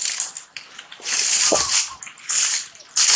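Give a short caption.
Macaque biting and chewing a piece of fruit.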